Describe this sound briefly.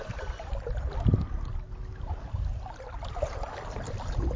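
River water flowing and trickling, with a steady low rumble.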